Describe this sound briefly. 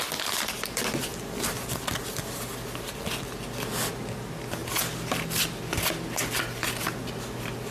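Plastic trading-card pack wrapper torn open and crinkled by hand.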